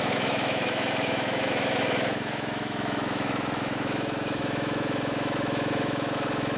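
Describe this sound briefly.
1969 Chevy Malibu's engine running at a steady idle.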